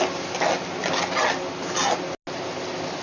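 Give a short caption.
Vegetables and sauce sizzling in a hot wok as a spatula stirs and scrapes, with runs of quick knocks and clatters of the spatula against the pan; cooked rice is tossed through the sizzling mix.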